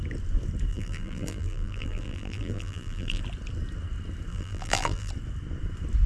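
Wood campfire crackling with scattered small pops and one sharper crack about four and a half seconds in, over a low steady rumble.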